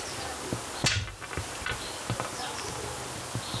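Kitchen utensils knocking during food preparation: one loud sharp clack about a second in, then a few light ticks, over a low steady hum.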